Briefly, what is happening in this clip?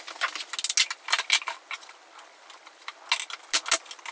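Sped-up workshop audio.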